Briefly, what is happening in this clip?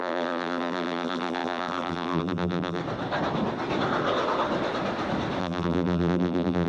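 Ex-Queensland Railways steam locomotive 218A working its train across the valley.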